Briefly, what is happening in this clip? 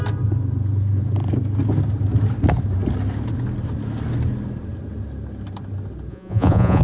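A car engine idling nearby, a steady low hum.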